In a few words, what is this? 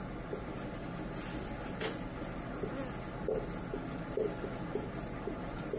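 cricket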